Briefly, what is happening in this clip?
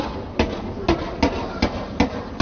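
Fireworks going off.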